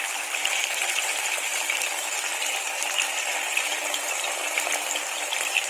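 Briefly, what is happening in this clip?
Masala-coated eel pieces sizzling and crackling as they shallow-fry in hot coconut oil in a nonstick kadai.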